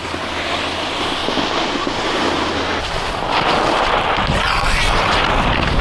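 Skis scraping and hissing over packed snow, much louder and rougher from about halfway as a skier carves and skids, throwing up spray. Wind rumbles on the microphone.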